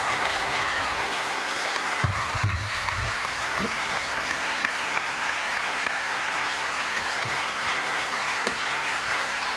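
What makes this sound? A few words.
applause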